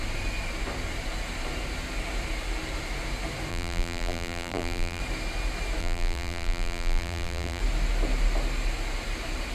audresseles, rose des vents, wasserkocher
wasserkocher auf gasherd
fieldrecordings international: social ambiences/ listen to the people - in & outdoor nearfield recordings